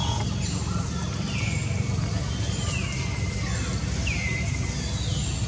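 An animal's high-pitched call, falling in pitch, repeated about every second and a half over a steady low rumble.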